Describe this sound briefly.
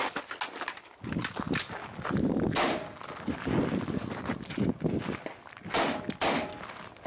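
Colt LE6920 AR-15 carbine in 5.56 mm, fitted with a muzzle brake, firing about sixteen single shots, often in quick pairs, with a longer pause late in the string.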